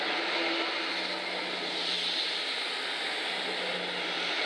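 Class 159 diesel multiple unit's underfloor diesel engines running steadily with a low hum as the train pulls away past, mixed with the rumble of its wheels on the rails.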